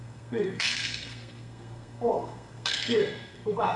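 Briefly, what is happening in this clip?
Fighting sticks striking in a drill.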